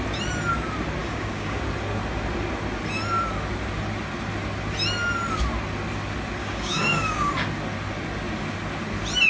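Kitten meowing: five short, high-pitched mews about two seconds apart, each falling in pitch, the last near the end the loudest.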